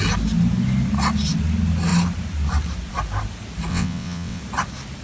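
Faber-Castell Ecco Pigment 0.7 fibre-tip pen drawing a series of short strokes on sketchbook paper, faint.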